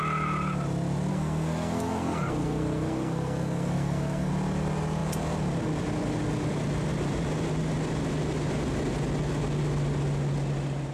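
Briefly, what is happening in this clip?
Buick 455 V8 with dual exhaust accelerating hard under an automatic transmission, its pitch climbing and dropping back as it shifts up through the gears.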